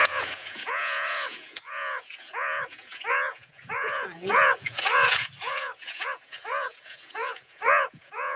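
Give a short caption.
Meerkat pup giving its continuous begging call.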